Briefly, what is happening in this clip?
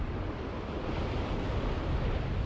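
Ocean surf breaking and washing around rocks, with wind noise on the microphone.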